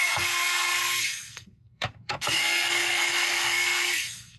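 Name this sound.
electric screwdriver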